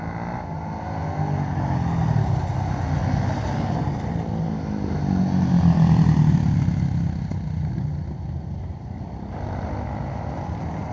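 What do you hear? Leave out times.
Sport quad bike engines revving up and down as the quads accelerate along the straights and slow for the corners.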